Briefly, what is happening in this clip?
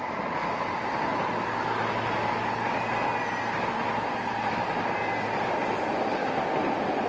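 Tokaido Shinkansen N700-series train passing on the track: a steady, even rumble and rush of wheels on rail that holds at the same loudness throughout.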